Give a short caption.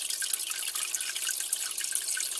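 Aquarium water trickling and dripping steadily, an even fine splashing patter that does not let up.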